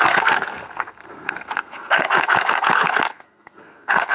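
Airsoft rifle firing in rapid bursts of sharp shots, about ten a second: a short burst at the start, a longer one of about a second two seconds in, and a couple of shots near the end.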